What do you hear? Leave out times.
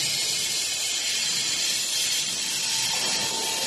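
Robot-held fiber laser welding head welding a steel block.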